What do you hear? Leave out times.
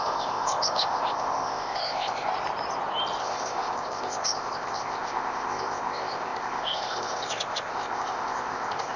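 Small songbirds chirping in short, scattered high notes over a steady background hum, with a few brief sharp ticks.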